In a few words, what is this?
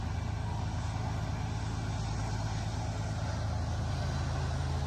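freight locomotive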